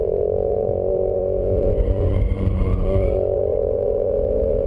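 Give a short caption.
A 2017 Ford Shelby GT350 Mustang's 5.2-litre flat-plane-crank V8 pulling hard under acceleration, heard from inside the cabin.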